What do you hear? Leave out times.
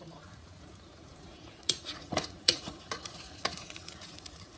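Beaten eggs and onion frying in butter in a pan.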